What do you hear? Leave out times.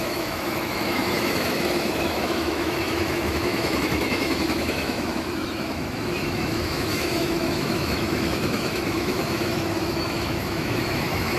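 Double-stack intermodal freight train's container well cars rolling past at close range.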